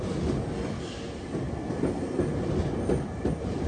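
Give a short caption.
Electric commuter train running past at close range, its wheels clattering over rail joints and points with some wheel squeal.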